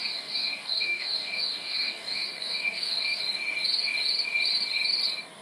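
Crickets chirping in a steady rhythm of about three chirps a second, heard from the TV's sound during the night-time sign-off scene, cutting off abruptly near the end.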